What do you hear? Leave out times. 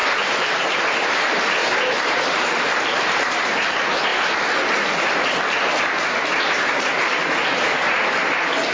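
Large audience of students applauding, starting suddenly and holding steady.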